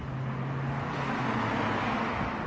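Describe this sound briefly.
Outdoor background with wind on the microphone and a few scattered knocks.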